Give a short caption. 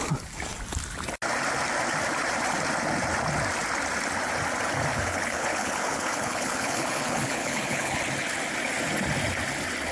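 Rubber boots crunching through dry fallen leaves and wading into shallow water.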